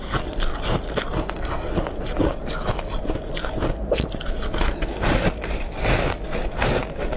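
Bites and chewing of a block of soft freezer frost (freezer foam): a dense, irregular run of crunches and crackles.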